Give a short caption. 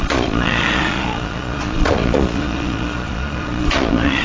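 Hammer blows on a tire skate wedged under the front wheel.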